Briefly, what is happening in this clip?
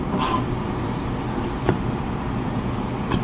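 Hockey trading cards being handled and flipped one at a time by hand.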